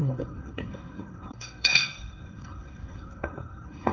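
Dishes and cutlery clinking at a dinner table: a few light taps, and one sharp, ringing clink about two seconds in.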